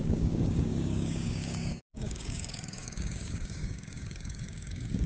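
An engine running steadily with a low rumble; the sound drops out completely for an instant a little over one and a half seconds in.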